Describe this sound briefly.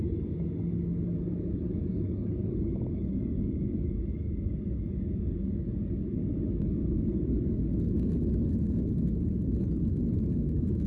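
Boeing 737-800's CFM56 turbofan engines and wheels heard from inside the cabin during the takeoff roll.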